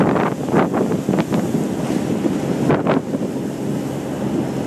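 Wind buffeting the microphone on a fishing boat under way at sea, over the boat's steady engine and the rush of waves along the hull. The noise surges suddenly several times near the start and again about three seconds in.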